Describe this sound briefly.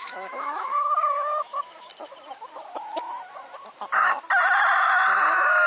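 Brown laying hens clucking among themselves.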